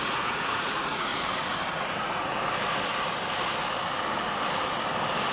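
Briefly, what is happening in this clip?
Handheld gas torch burning with a steady roaring hiss as it heats a Jacobs drill chuck to loosen it on its tapered arbor.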